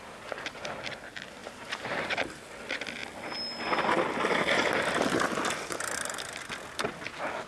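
Downhill mountain bike rolling over a rough dirt trail: tyre noise on dirt and stones with scattered clicks and rattles from the bike, loudest about three and a half to five and a half seconds in.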